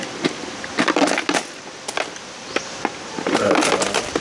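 Coins dropped into a large plastic bottle already holding many coins, clinking as they land: single clinks early and around the middle, and quick clattering runs of several coins near two seconds and near three and a half seconds in.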